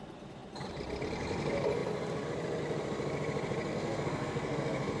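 Diesel engine and running gear of a BEML WRB-1 railbus as it rolls slowly, coming in suddenly about a second in and then running steadily with a low rhythmic pulse.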